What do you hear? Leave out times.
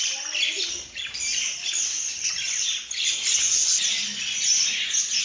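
A small parrot, a yellow budgie, chattering and chirping on and on in quick, high-pitched warbles, with a few short pauses.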